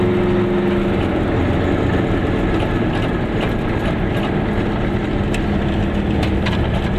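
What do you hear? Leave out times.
Car engine and road noise inside a moving car's cabin: a steady engine note over tyre rumble, changing pitch a few times.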